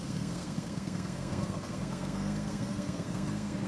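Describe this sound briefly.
Vespa scooter engine running on the move.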